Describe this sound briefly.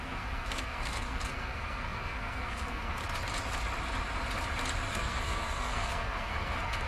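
DR class 118 diesel-hydraulic locomotive hauling a freight train, its engine running steadily and growing slowly louder as it approaches.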